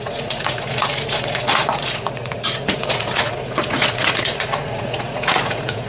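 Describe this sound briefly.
Plastic food pouch of corned beef crinkling and rustling as it is handled and opened over an enamel pot, with scattered sharp clicks and knocks.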